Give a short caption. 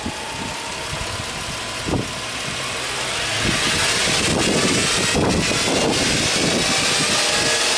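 Subaru Legacy B4 3.0R's EZ30 3.0-litre flat-six running at idle.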